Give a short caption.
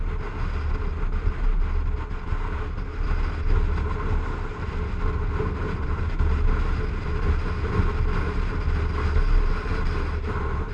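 Sport motorcycle riding on a highway.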